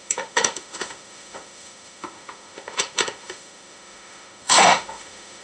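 A hand screwdriver clicking and scraping as it tightens the loose carburetor mount of a Homelite two-stroke leaf blower, a series of light irregular clicks, then one loud sharp clack about four and a half seconds in.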